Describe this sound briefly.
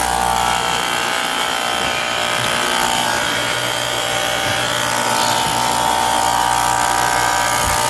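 Electric hair clippers buzzing steadily.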